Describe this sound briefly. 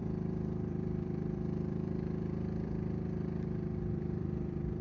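Small fishing boat's engine running steadily under way, a constant even drone.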